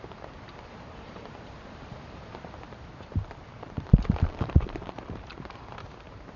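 Steady rain falling on a canvas tipi tent, heard from inside, with scattered drop clicks on the fabric. Between about three and four and a half seconds in, a short cluster of louder close knocks and rustles stands out over it.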